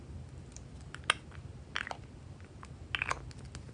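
Scattered soft clicks and crackles of slime being worked with a plastic spatula while small plastic pots are handled, the loudest crack about a second in.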